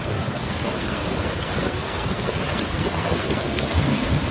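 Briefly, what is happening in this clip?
Water splashing from pool waterfall spouts and a spa churning with jets.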